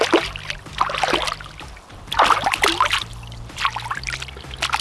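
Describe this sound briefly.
A hooked perch thrashing and splashing at the water surface as it is brought in and taken by hand: a run of short, irregular splashes.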